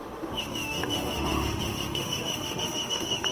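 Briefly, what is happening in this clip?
A motorbike running on a rough dirt mountain track, heard from the pillion seat, with bumps and knocks from the road and the engine swelling a couple of times.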